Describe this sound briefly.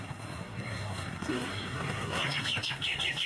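Small bird chirping in quick runs of high notes.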